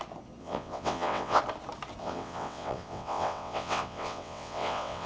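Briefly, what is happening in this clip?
Paper rustling and crinkling with scattered small clicks as the sheet of release paper on a diamond painting canvas is handled and pressed down.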